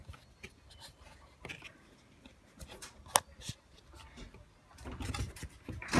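Hands pushing a Ford Focus Mk2 bonnet lock cylinder out of its plastic latch behind the grille: faint plastic scraping and rubbing with light clicks, one sharp click about three seconds in, and louder handling noise near the end.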